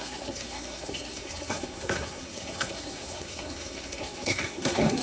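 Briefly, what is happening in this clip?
Kitchen tap running steadily into the sink.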